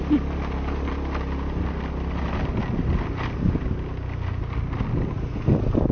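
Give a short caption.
Vehicle engine running steadily as it drives along.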